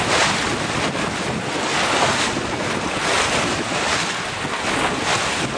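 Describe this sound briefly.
Wind buffeting the microphone over the rush and splash of water along a sailboat's hull as it sails through chop, swelling and easing several times.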